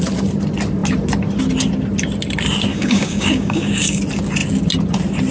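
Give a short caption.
Close-up chewing and biting of French fries, with many short sharp mouth clicks scattered throughout, over a steady low hum.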